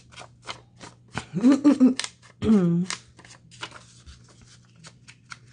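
Foam ink-blending tool dabbed and rubbed along paper edges to distress them, a scattered run of light clicks and scuffs over a low steady hum. Two brief vocal sounds from the crafter come about one and a half and two and a half seconds in and are the loudest things heard.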